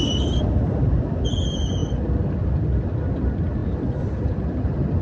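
Car driving through flood water, heard from inside the cabin: a steady low rumble of engine and water washing against the car. A high, steady whistle-like tone sounds twice, the first cutting off about half a second in and the second briefly about one and a half seconds in.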